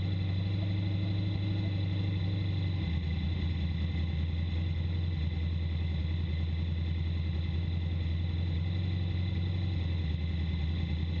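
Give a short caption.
Sportmod race car's V8 engine idling steadily, heard from inside the cockpit.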